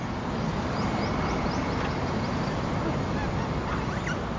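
Steady rushing background noise, with a quick run of faint, short high chirps between about half a second and one and a half seconds in.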